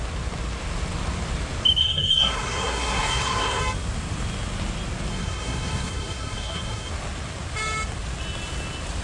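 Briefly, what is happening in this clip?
Vehicle horns honking over a steady low rumble of road traffic.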